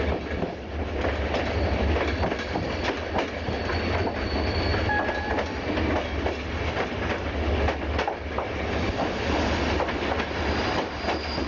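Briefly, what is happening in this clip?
Passenger train running through a station yard, heard at an open coach window: the coaches' wheels clickety-clack over rail joints and points over a steady low rumble.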